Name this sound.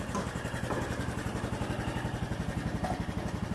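vehicle engine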